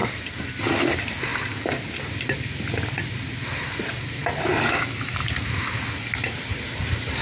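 Wooden spoon stirring and scraping in a large aluminium pot of stew, with scattered light clicks and knocks as the stew is ladled out into plastic plates.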